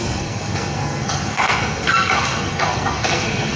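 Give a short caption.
Metal clanks and knocks from hand tools working on a hoisted engine during dismantling.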